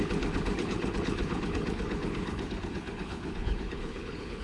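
Baby Lock Alliance embroidery machine stitching a light outline design in its hoop: a fast, even needle rhythm that grows fainter toward the end, with a low bump a little before the end.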